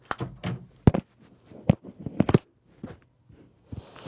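Handling of a camera and lens being fitted into a chest-vest camera mount: a series of sharp clicks and knocks of hard plastic and metal, the loudest about a second in and around two to two and a half seconds in, with a short lull before one more knock near the end.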